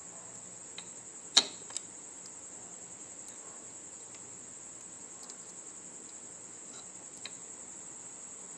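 A steady high-pitched cricket trill, with one sharp click about a second in and a few faint ticks as a resistor lead is pulled from and pushed into a plastic breadboard.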